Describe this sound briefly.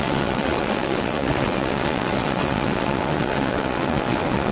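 A car driving on a paved road: steady tyre and road noise.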